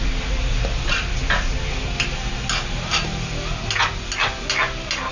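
A metal spatula scraping and clinking against a wok as sliced bitter gourd and carrots are stir-fried, over a steady sizzle of hot oil. The scrapes come irregularly, about every half second.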